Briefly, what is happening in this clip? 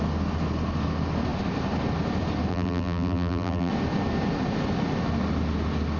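Blue Bird CS transit bus heard from inside the cabin while underway: its Cummins ISC diesel engine running and road noise. The low engine note steps up and down a few times.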